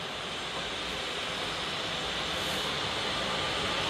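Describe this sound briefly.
E6-series Akita Shinkansen Komachi train pulling into the platform.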